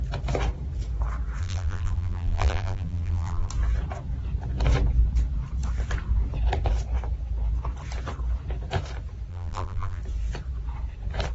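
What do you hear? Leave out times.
Plastic pocket sleeves in a ring binder rustling and crinkling in irregular little crackles and clicks as the pages are handled and turned, over a steady low hum.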